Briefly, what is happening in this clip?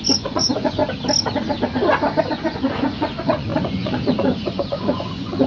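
Chickens clucking in the background.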